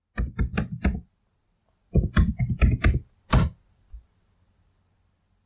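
Computer keyboard typing a short command in two quick runs of keystrokes, ending with one louder keystroke, the Enter key, about three and a half seconds in.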